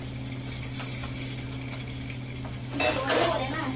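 Metal cookware clattering loudly for about half a second, three seconds in, as a steel wok with a ladle is set on the gas stove, after a single click near the start; a steady low hum underneath.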